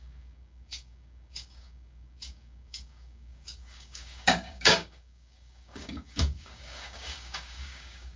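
Steel grooming scissors snipping the hair around a small dog's paw, about half a dozen short sharp snips. About four and a half seconds in come two louder clacks, followed by a dull bump and faint handling noise.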